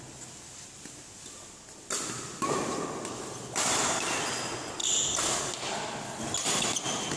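Badminton rackets striking a shuttlecock in a fast doubles rally: about six sharp smacks at uneven intervals, starting about one and a half seconds in, with short high squeaks from court shoes between them.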